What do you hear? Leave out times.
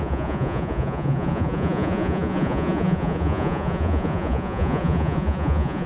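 Quadcopter drone's electric motors and propellers humming steadily, heard up close from the drone's own camera, with the pitch shifting a little as it hovers and turns.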